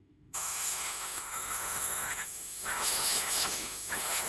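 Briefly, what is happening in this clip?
Compressed-air blow gun hissing as it blasts dirt off a grimy small-engine carburetor.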